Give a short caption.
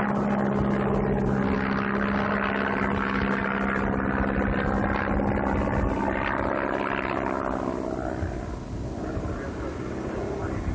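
A vintage biplane's piston engine and propeller droning as it flies aerobatics.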